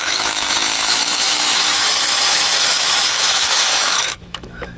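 Power ratchet running continuously for about four seconds, spinning the 13 mm nut off the starter's power-cable terminal, then cutting off suddenly.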